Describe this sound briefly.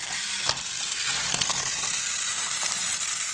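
Small motor and plastic gears of a battery-powered toy train whirring steadily as it runs, with scattered clicks and clatters of plastic track and toy pieces.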